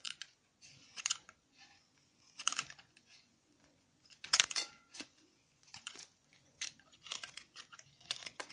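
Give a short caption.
Knife blade shaving slices off a block of bar-soap remnants pressed together: a crunchy scrape with each cut.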